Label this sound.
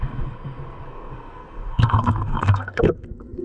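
boat motor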